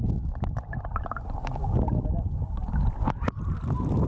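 Muffled rumbling and gurgling of river water heard through a submerged action camera, with a few sharp clicks as the water and the hand knock against the housing. Near the end the camera comes up out of the water and the sound thins to a lighter hiss of water spilling.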